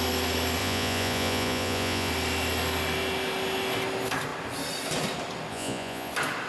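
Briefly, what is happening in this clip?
Miyano ANX-42SYY CNC lathe machining a metal part: steady spindle and cutting noise with a constant hum.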